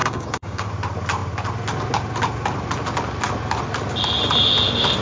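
Marwari horse hooves clip-clopping on brick paving at a steady walking pace, several strikes a second. A short high steady tone sounds for under a second near the end.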